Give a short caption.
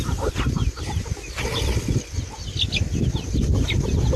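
Chickens clucking over a dense low rustle with many short knocks.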